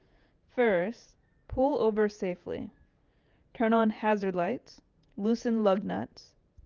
Speech > Solo speech
How to Change a Tire
A fast, practical guide to changing a car tire safely. Good for driving courses, safety demos, or automotive tutorials. Script: "First, pull over safely. Turn on hazard lights. Loosen lug nuts, jack up the car, remove the flat, mount the spare, tighten nuts in a star pattern. Drive safe!"
HowTo, ChangeATire, SafetyFirst, CarTips, PublicService, AutoSkills, LifeHacks